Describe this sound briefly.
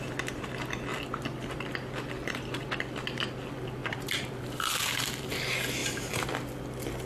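Close-miked biting and chewing of a crisp, seasoned Bburinkle fried chicken drumstick: crackling crunches of the coated skin with wet chewing in between.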